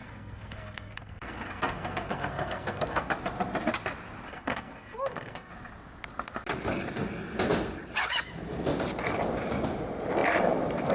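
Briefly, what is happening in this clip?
Skateboard wheels rolling on concrete, with many sharp clacks of the board popping, striking ledges and landing.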